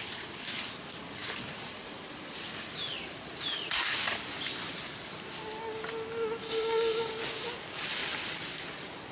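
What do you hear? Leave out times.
Irregular sharp snaps and cracks of vegetation being broken and trodden in forest undergrowth.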